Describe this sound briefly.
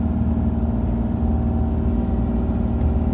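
Kubota KX033-4 mini excavator's three-cylinder diesel engine running steadily, heard from inside the cab along with its hydraulics.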